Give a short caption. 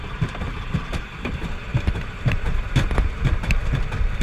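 Summer toboggan sled running down a fibreglass trough track: a continuous rumble with rapid, irregular clattering and knocks as it rolls along.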